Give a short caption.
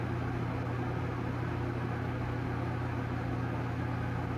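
A steady low hum with a faint even hiss over it, holding at one level without change.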